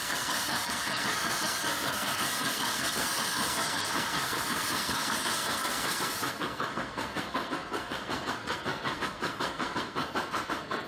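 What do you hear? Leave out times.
Narrow-gauge K-28 class 2-8-2 steam locomotive No. 476 working a train, its exhaust beating rapidly and evenly under a loud, steady hiss of steam.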